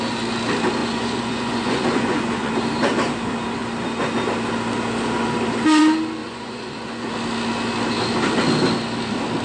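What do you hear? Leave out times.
Electric train running along the track, heard from inside the driver's cab: a steady hum and rumble with wheel clatter on the rails.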